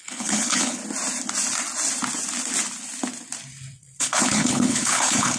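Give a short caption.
Hands crushing and crumbling a moulded block of dry, gritty dirt and pressing and rubbing the dusty powder: a dry, gritty crunching.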